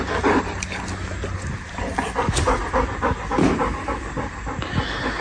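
German Shorthaired Pointer panting quietly in quick, even breaths, out of breath after a spell of catching and retrieving. A single short, sharper sound stands out about three and a half seconds in.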